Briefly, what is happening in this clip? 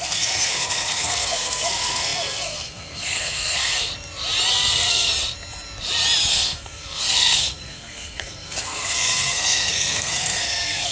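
Scale RC Liebherr LR632 crawler loader model's electric motors and hydraulic pump whining in repeated on-off bursts, the pitch rising and falling as it drives and works the bucket. A faint steady hum fills the short pauses between bursts.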